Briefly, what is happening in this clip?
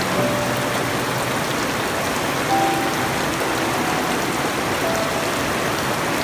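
Steady rain falling on garden foliage and wet, muddy ground.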